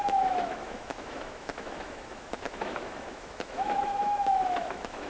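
Fireworks crackling with many scattered sharp pops. Twice, about four seconds apart, a whistle holds steady for about a second and then dips at its end.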